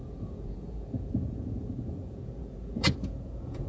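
Low, steady road and engine rumble inside a moving car's cabin, with a sharp click about three seconds in and two fainter ticks after it.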